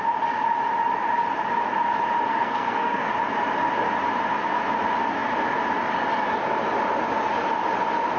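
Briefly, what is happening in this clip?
Interior running noise of a Sapporo Namboku Line 5000-series rubber-tyred subway car under way, with a steady whine that slowly rises in pitch as the train gathers speed.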